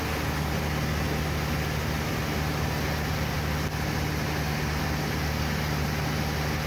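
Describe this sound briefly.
Cessna 152's four-cylinder Lycoming engine and propeller running steadily, heard from inside the cockpit as a loud low hum mixed with wind and airframe noise.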